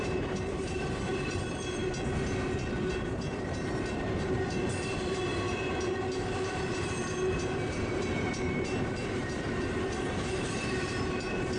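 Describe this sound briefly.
Double-stack intermodal container well cars rolling steadily through a road crossing, a continuous loud rumble and clatter of steel wheels on the rails, with the crossing signal's mechanical bell ringing along with it.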